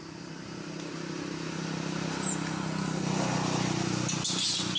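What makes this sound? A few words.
vehicle engine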